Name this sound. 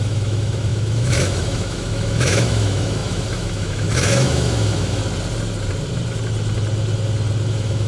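car engine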